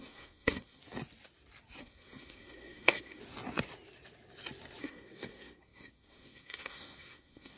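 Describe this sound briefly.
Bamboo shoots being snapped and cut off: irregular sharp cracks and knocks with bouts of rustling.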